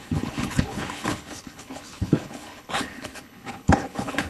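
Cardboard model-car box being opened by gloved hands: scattered light scrapes, taps and rustles of cardboard sliding and flaps being handled.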